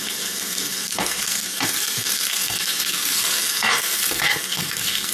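Onion rings sizzling steadily in a little oil in a nonstick frying pan, with metal tongs clicking against the pan several times as the onions are turned, the sharpest clicks about three and a half seconds in.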